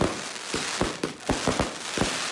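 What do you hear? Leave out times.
A fireworks barrage.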